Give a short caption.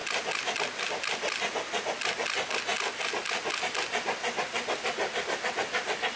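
Narrow-gauge steam locomotive working a train.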